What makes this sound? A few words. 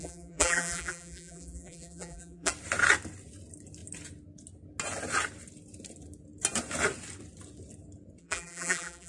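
spatula stirring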